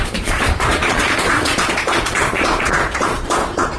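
Audience applauding at the end of a talk, a dense patter of claps that thins out near the end.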